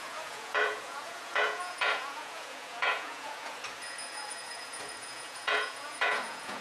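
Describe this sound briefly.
A metal spatula clangs against a wok, about eight sharp ringing strikes spread irregularly.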